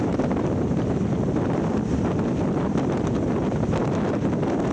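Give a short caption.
Wind rushing over the microphone aboard an offshore powerboat running at speed, mixed with the rush of the boat over the water: a steady, even roar with no distinct engine note.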